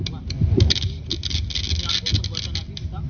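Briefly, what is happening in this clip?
Rustling and handling noise close to the microphone.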